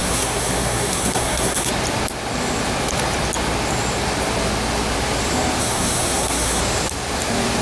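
A few sharp plastic clicks as a Harry's razor blade cartridge is snapped off and back onto its handle, the loudest about two seconds in and another about seven seconds in, with small ticks of handling between. A steady low outdoor background rumble runs underneath.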